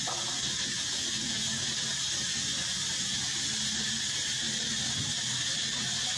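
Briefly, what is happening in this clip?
Steady high-pitched hiss of outdoor background sound, unchanging throughout, with a faint low hum beneath it.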